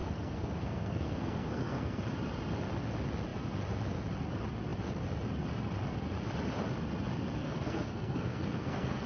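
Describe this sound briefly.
Strong wind buffeting the microphone: a steady, heavy rushing noise that is strongest in the low end and flutters rapidly.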